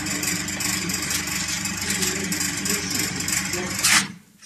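Electric gear motor and worm gearbox of a torsion machine running steadily with a hum as the chain-driven chuck twists a square steel bar. About four seconds in there is a sharp metallic clank and the machine stops.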